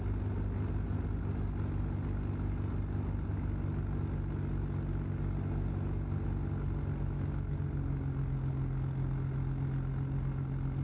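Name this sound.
tractor engine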